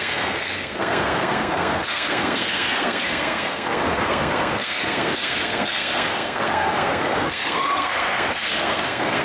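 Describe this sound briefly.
Step team stomping and clapping in unison on a wooden stage.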